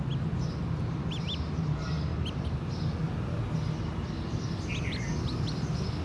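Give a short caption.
Small birds chirping.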